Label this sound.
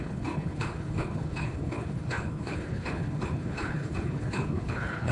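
ticking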